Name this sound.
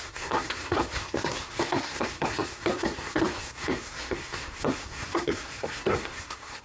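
footsteps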